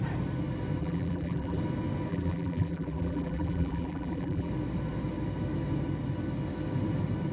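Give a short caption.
Steady roar of a Boeing 757-200 jet airliner's cabin during the climb after takeoff: engine and airflow noise heard from a seat over the wing, with a thin steady whine on top.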